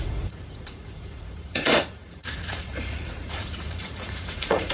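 Scissors cutting through a cookie: one sharp crunch about two seconds in and a smaller one near the end, with faint rustling between.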